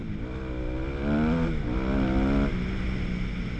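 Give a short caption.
2006 Kawasaki KX250F single-cylinder four-stroke dirt bike engine under way, its revs rising and falling again and again as the rider opens and closes the throttle through the gears. Low wind rumble on the microphone runs underneath.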